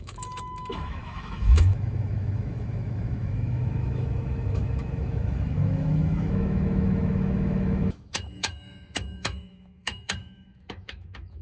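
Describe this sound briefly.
Scattered clicks and knocks.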